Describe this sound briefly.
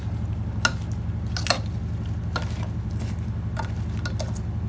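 Metal spoon tossing a salad in a bowl, with about ten irregular clinks of the spoon against the bowl, over a steady low hum.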